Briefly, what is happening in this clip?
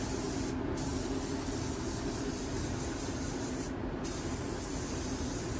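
Gravity-feed automotive paint spray gun hissing steadily as it sprays red base coat, over a steady low hum.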